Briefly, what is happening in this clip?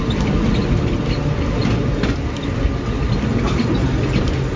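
Ride noise inside the Sóller tram, a vintage wooden electric tram: a steady rumble of the wheels on the rails with frequent rattling and clicking from the car.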